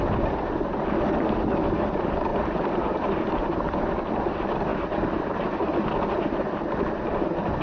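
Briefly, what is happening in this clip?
Steady rough rumble of a mountain bike being ridden over a trail.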